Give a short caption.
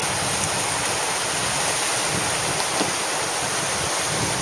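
Steady rushing hiss of churning whitewater in a river rapid.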